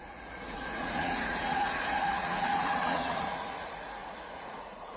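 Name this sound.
train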